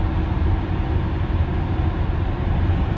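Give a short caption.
Steady tyre and road rumble with wind noise inside a Tesla electric car's cabin, cruising on a highway at about 60 mph.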